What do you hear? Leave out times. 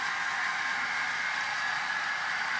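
An N scale model train running on the layout.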